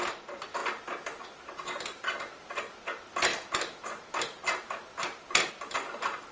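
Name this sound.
lantern nut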